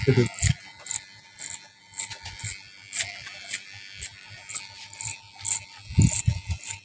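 Barber's scissors snipping hair in a run of short, crisp, irregularly spaced snips, a few soft low knocks among them.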